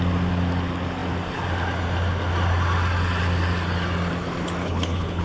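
An engine running with a steady low hum that holds one pitch throughout, with no rise or fall in speed.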